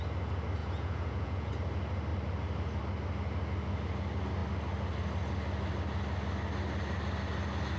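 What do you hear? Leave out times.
Diesel train running.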